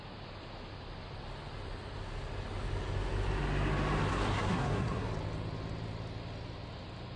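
A car driving past, its engine and tyre noise swelling to a peak about four and a half seconds in and then fading away.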